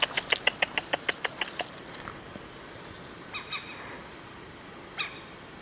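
A faint, rapid run of about a dozen sharp clicks, some six a second, lasting under two seconds. A few fainter ticks follow later.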